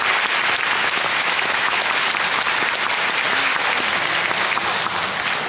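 Concert-hall audience applauding, a dense steady clapping that stops abruptly near the end.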